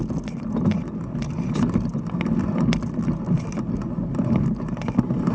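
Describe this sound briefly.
Mountain bike with wide knobby tyres rolling along a dirt trail, heard from a camera mounted on the bike: a steady low rumble of tyres on the ground, with frequent clicks and rattles over bumps.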